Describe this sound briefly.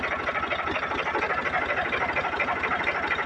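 New Holland 480 tractor's diesel engine running steadily with a fast, even firing beat as it drives.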